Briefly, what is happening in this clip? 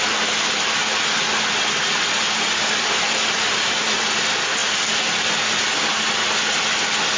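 Kitchen tap running steadily, water pouring over kidney beans in a strainer to rinse them.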